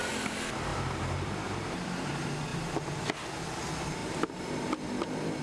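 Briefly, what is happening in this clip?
Street traffic noise.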